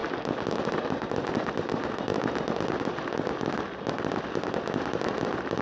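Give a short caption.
Fireworks display: a dense, continuous barrage of bangs and crackles, many overlapping with no pause.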